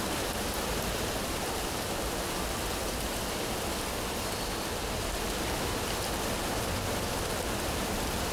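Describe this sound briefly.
Heavy rain falling steadily.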